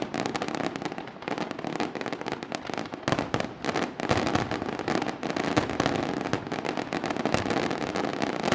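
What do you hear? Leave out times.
Aerial fireworks shells bursting in a dense, continuous barrage of bangs and crackles.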